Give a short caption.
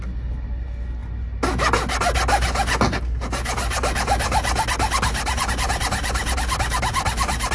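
A small piece of hardened glue rubbed back and forth on a flat metal hand file, filing away the excess dried glue.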